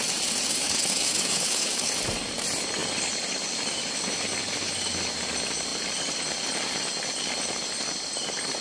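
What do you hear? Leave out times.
Steady heavy rain falling.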